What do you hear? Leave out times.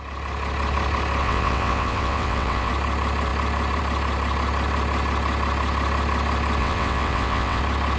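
Diesel engine of a red Ford Cargo cab-over truck idling steadily, running after a jump start.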